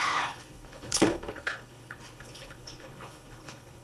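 Close-miked eating sounds: a short rushing burst at the start and a sharp knock about a second in, then faint chewing clicks.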